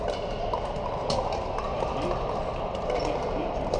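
Pickleball paddles popping against plastic balls across many courts at once: scattered sharp pops over a steady murmur of players' and spectators' voices.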